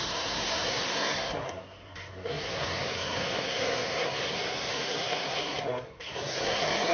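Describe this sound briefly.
Portable electric pressure washer running with the hiss of its water jet.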